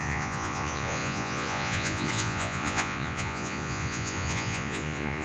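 Flock of feral rock pigeons cooing, with many scattered sharp clicks over a steady low hum.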